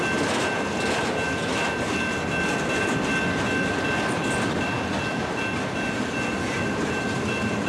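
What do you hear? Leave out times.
Loaded freight flatcars rolling steadily past, a continuous rumble with the clicking of wheels over rail joints. A railroad crossing bell rings throughout at a steady high pitch.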